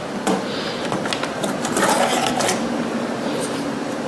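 Plastic pry tools clicking and scraping against the top edge of a Dell Inspiron N5110 laptop keyboard as its retaining clips are worked loose. There is one sharp click about half a second in, then a run of lighter clicks with a brief scrape around the middle.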